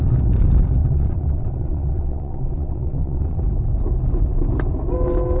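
Steady low rumble of a car driving, engine and tyre noise as picked up inside the cabin by a dash cam.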